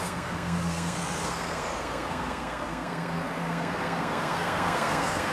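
City street traffic: vehicles passing with a low steady engine hum, and a rush of tyre and engine noise that swells near the end.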